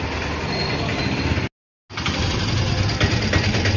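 A vehicle engine running, with a steady low hum under a wash of road noise. It cuts out for about half a second partway through, then resumes.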